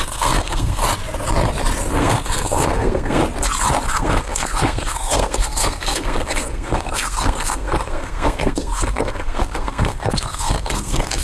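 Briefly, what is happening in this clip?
Freezer frost being bitten and chewed close to a clip-on microphone: a continuous run of small crisp crunches and crackles at an irregular pace.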